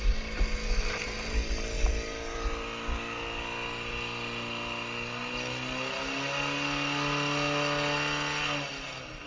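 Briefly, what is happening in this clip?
Heavy wind rumble on the microphone while running.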